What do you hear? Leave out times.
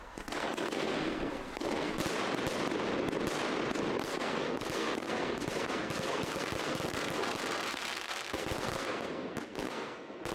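Röder Jubelbox compound firework cake of 120 shots going off.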